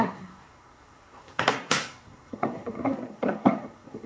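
Table knife clicking and scraping against a plate while cutting open a pie: a few separate clinks, the loudest pair about one and a half seconds in, then a quicker run of lighter taps.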